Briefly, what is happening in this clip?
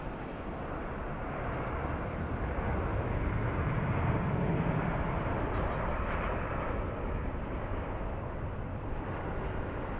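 Airbus A350-900 landing rollout.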